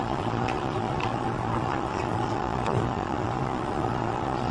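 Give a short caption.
A cat pawing at water balloons in a bowl: a few faint soft taps over a steady low hum.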